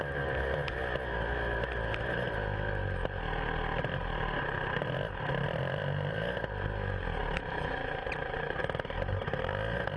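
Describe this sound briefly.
Beta 300RR two-stroke enduro motorcycle engine running hard under the rider's throttle, its pitch rising and falling again and again as it revs up and backs off.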